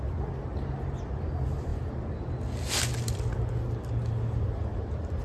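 Wind rumbling on the microphone, with faint rustling of cloth being handled by hand and one brief sharp rustle about two and a half seconds in.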